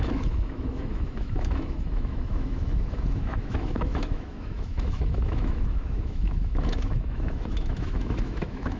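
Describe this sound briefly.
Mountain bike riding fast down a rough trail: tyres running on dirt and rock, with frequent sharp knocks and rattles from the bike over bumps, over a steady low rumble.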